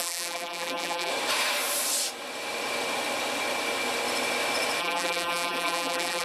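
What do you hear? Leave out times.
Electric belt sander with an 80-grit belt grinding a wooden rifle stock, a steady loud rasping over the motor's whine.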